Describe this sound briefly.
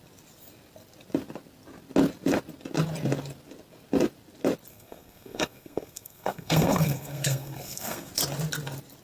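Close-miked eating sounds: a metal spoon clinking and scraping against a glass of crumbly layered dessert, with louder bursts of chewing between bites.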